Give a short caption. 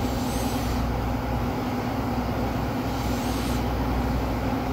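Steady low hum and hiss of room background noise, with three faint short high whistles spread through it.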